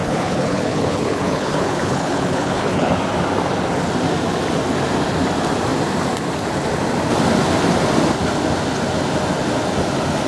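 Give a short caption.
Steady rush of water pouring through a spillway.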